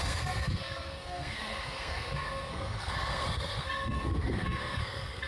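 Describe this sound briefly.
Steam locomotive hauling a passenger train: a steady low rumble of the running train.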